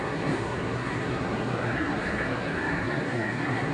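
Steady rumbling background noise, with a faint high, thin tone that bends up and then holds from about halfway through.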